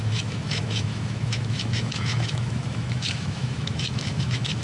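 Flint blade scraping back and forth across antler to score a groove: a steady run of short, scratchy strokes, about three a second.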